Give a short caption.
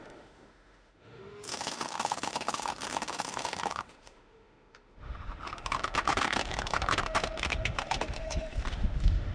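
A series of objects crushed one after another under a car tyre on asphalt.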